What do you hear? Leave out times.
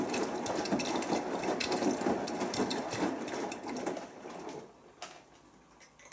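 Beko WMB81445L front-loading washing machine tumbling a wet load of clothes, its drum motor running and the water sloshing.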